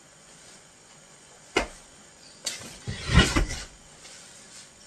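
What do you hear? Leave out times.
Sharp wooden knocks and clicks from a wardrobe's doors and shelves as clothes are taken out, half a dozen spread apart.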